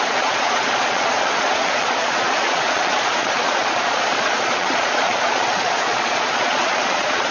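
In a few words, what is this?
boat wake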